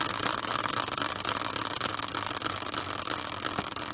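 Caster wheel spinning freely on its axle, a steady whir with faint fine clicks, easing off slightly as it slows.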